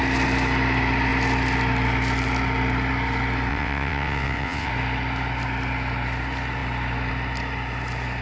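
Landini 7550 70-horsepower tractor's diesel engine running steadily under load while pulling a mounted plough through the soil. The sound slowly fades as the tractor moves away.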